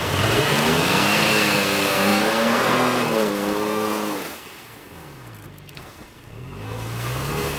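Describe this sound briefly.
Toyota Tacoma pickup's engine revving hard again and again, each rev rising and falling in pitch, as the truck tries to drive itself out of deep, slushy snow it is stuck in, its tyres spinning.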